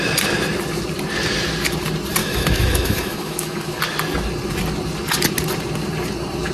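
A small sealed ration portion packet being kneaded by hand: faint crinkling and scattered soft clicks, with one sharper click about five seconds in.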